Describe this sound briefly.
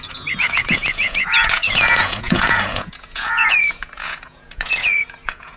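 Workshop clicks and metallic clinks, with small birds chirping in quick repeated trills and a few single calls.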